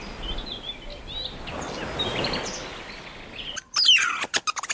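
Outdoor ambience with a steady hiss and faint bird chirps, then about four seconds in a quick run of loud, sharp chirping calls that sweep down in pitch.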